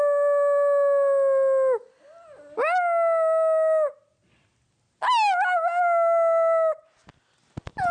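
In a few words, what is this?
dog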